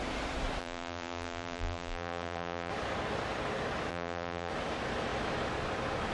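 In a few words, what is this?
fire engine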